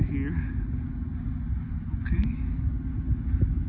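Steady low machinery hum of a building mechanical room, with a few faint voice fragments over it.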